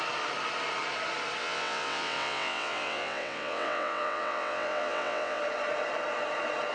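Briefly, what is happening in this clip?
Black Diamond professional hair dryer running steadily, blowing air down onto the hair while it is brushed.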